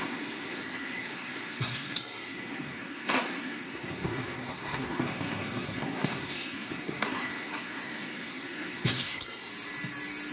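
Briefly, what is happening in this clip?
Stand-up spout pouch filling and sealing machine running.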